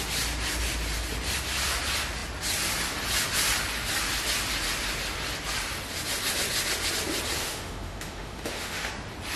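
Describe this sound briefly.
A sponge scrubbed by hand back and forth over a wooden parquet floor: steady, rapid rubbing strokes, with a few short pauses between bouts.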